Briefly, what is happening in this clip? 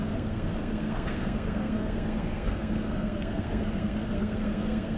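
Busy warehouse-store ambience: a steady low hum with indistinct voices of shoppers in the background and an occasional faint click or knock.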